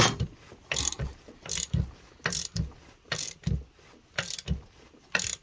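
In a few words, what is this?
ratchet wrench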